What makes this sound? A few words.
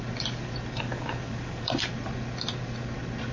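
keyboard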